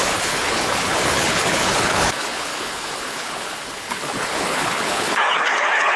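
Steady rushing of sea waves and wind, dropping to a quieter wash at a cut about two seconds in. About five seconds in, it switches abruptly to king penguins calling, with wavering, gliding cries.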